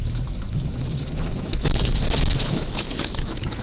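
Inside a moving car, as picked up by a dash camera: a steady road and engine rumble with a steady high-pitched whine, and a few sharp clicks or rattles in the middle. The sound cuts off abruptly just before the end.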